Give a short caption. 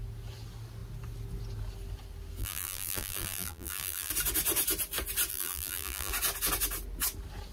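A paintbrush scrubbing and dabbing oil paint onto a canvas panel.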